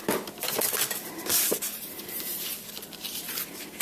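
Cardstock and patterned paper being handled on a craft mat: a few sharp taps in the first second, then a spell of paper sliding and rustling.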